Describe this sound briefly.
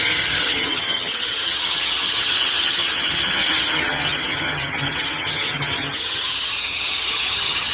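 Angle grinder with a cutting disc cutting through the steel of a small motorcycle exhaust silencer at its seam: a loud, steady hissing grind over the motor's whine, which sags in pitch as the disc is pressed into the metal and recovers between several passes.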